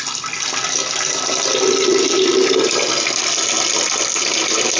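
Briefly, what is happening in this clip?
Water rushing steadily in a bathroom.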